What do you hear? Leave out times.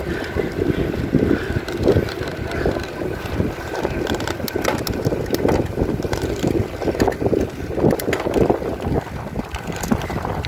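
Wind buffeting the microphone of a phone carried on a moving bicycle.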